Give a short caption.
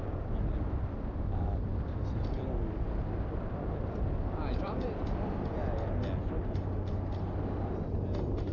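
Wind buffeting an action camera's microphone in flight under a parasail: a steady, loud low rush, with scattered light clicks.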